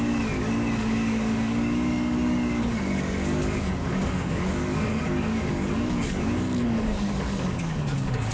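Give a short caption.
Rally car's engine heard from inside the cabin, driven hard on a rally-sprint stage.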